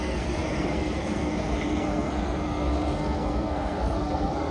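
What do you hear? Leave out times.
Single-engine floatplane's engine and propeller running steadily as it taxis on the water, heard from a distance.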